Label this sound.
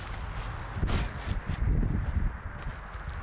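wind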